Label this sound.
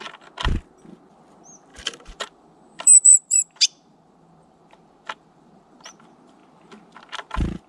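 birds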